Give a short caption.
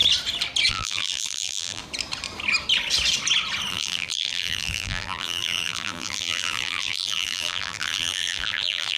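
A large flock of budgerigars chattering continuously, many birds warbling, chirping and squawking at once.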